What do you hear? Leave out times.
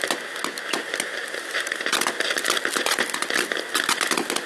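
Small ground fountain firework burning, its spark spray crackling fast over a steady hiss.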